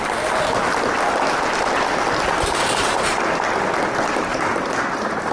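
A crowd applauding, dense clapping that tapers off near the end.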